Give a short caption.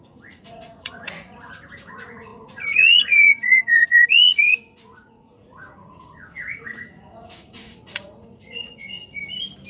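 White-rumped shama singing.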